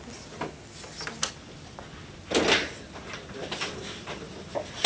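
Hushed whispering among students at a table, with a breathy stretch about two seconds in. There are a few faint clicks and a short, louder knock near the end.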